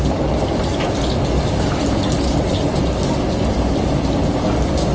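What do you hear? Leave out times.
Layered indoor ambience: the low steady drone of a washing machine running under the hiss of a shower and rain falling outside, with scattered faint drop ticks.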